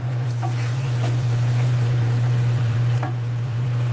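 Cubes of beef chuck sizzling as they sauté over high heat in an enamel-lined pan, stirred with a few clicks of the spoon against the pan, over a steady low hum.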